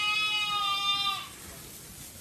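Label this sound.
lamb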